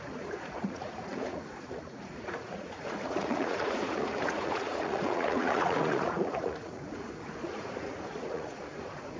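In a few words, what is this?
waves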